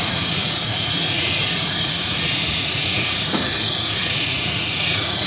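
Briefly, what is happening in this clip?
Belt-driven grinding wheel grinding a steel knife blank cut from an old band saw blade, a steady grinding hiss.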